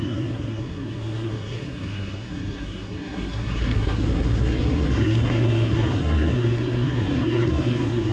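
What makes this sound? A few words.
truck engine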